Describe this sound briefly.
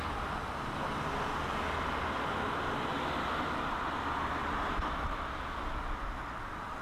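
Road traffic noise.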